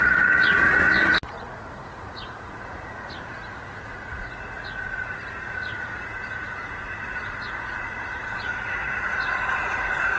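Whine of a large-scale garden railway locomotive's electric drive, loud at first and cut off abruptly about a second in. It then comes back faint and grows steadily louder as the train approaches.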